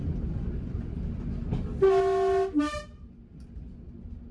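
Two-tone horn of a Class 108 diesel multiple unit sounding: a loud higher note held for about half a second, then a short lower note, over the low rumble of the train running. The rumble falls away just after the horn.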